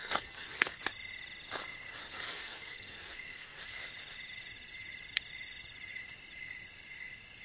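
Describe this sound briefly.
A chorus of night insects: several steady, pulsing trills at different pitches.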